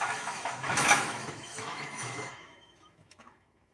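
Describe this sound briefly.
Handling noise.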